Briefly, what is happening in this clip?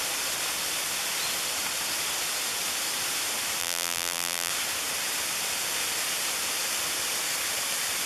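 A waterfall with a 16-metre drop, water falling down a rock face in a steady, unbroken rush with a strong hiss.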